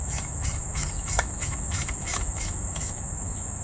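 Outdoor insect chorus: a steady high-pitched trill with short pulses several times a second. One brief falling whistle sounds about a third of the way in.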